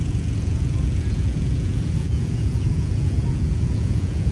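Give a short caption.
Iron shots on a driving range.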